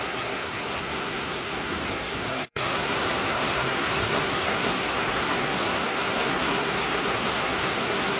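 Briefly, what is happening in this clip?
Steady rush of a canyon waterfall.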